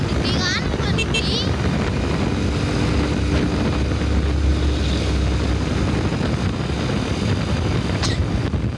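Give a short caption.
A moving vehicle's engine running under steady road and wind noise.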